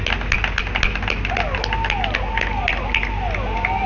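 Scattered hand clapping, a few sharp claps a second. From about one and a half seconds in, a faint vehicle siren comes in, its pitch sweeping up and down about twice a second as the enforcement vehicles set off.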